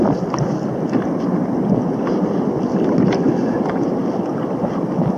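Wind buffeting the microphone over choppy sea water lapping against a kayak, with a few light knocks.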